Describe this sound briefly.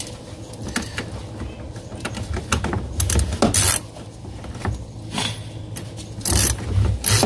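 Socket ratchet wrench clicking in quick runs with short pauses, worked back and forth on a stuck bolt at a car battery.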